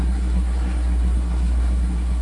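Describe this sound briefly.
Steady low electrical mains hum.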